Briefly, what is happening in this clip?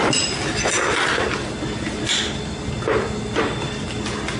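Metal hand tools, a ratchet and extension, clinking and knocking against bolts and the bare engine block of a 5.9 Cummins during teardown: scattered sharp clinks, a few with a short metallic ring.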